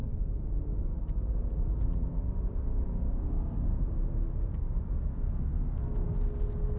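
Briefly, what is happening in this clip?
Inside the cabin of a moving 2012 BMW 535i (F10): a steady low road and tyre rumble.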